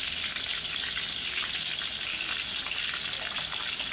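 Pork belly cubes sizzling in their own rendered fat in a stainless electric skillet: a steady hiss with fine, rapid crackles as the fat renders out.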